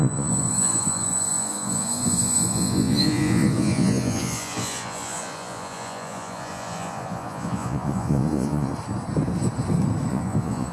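A model airplane's motor whining in flight: a steady high whine, with its pitch shifting about three and a half to four and a half seconds in as the plane passes.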